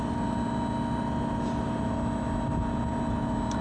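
LG VRF heat-pump outdoor unit running steadily: a constant drone from its condenser fans and inverter-driven compressor, with a few faint steady tones over it.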